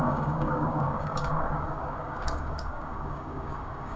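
A few faint, light clicks of computer keys, heard over a steady low room hum.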